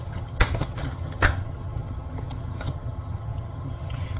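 A deck of tarot cards being shuffled and handled by hand: scattered soft clicks and snaps of card edges, the sharpest a little after a second in. A steady low hum runs underneath.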